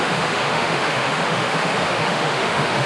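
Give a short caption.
A small hill stream running steadily: an even, unbroken rush of water.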